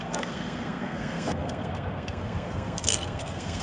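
Handling noises as a landing net and a freshly caught trout are worked by hand: soft scraping and rubbing, with a short rattle of clicks about three seconds in.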